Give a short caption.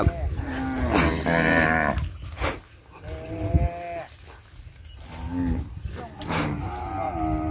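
A herd of cattle mooing: a dozen or so long moos from several animals, one after another and some overlapping.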